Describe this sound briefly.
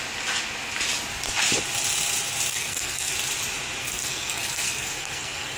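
A dog pawing at a dragonfly on a concrete floor: soft scuffs and crackles in short swells, a few sharp clicks, over a steady hiss.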